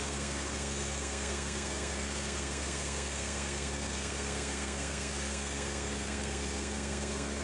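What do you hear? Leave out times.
Large vertical band sawmill running steadily, a deep even machine hum with a regular low pulsing throughout.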